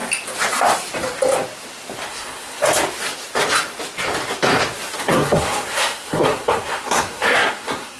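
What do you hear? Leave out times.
Wood being handled: irregular knocks, bumps and rubbing of wooden pieces.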